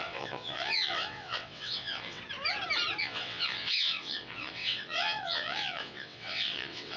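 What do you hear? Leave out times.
Caged Indian ringneck parakeets chirping and calling over and over in short rising-and-falling notes, with an occasional louder sharp call.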